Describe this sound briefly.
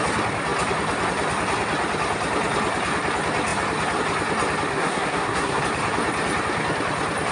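Trailer-mounted rice mill running steadily: a stationary engine with a fast even pulse drives belt-driven husking and polishing machines, with the clatter of the milling machinery mixed in.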